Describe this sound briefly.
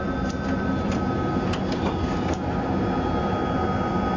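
Boeing 737 flight simulator's jet engine and runway rumble, played through the simulator's sound system.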